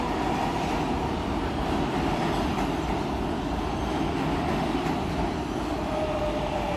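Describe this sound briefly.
Kawasaki R188 subway train arriving and braking along the platform.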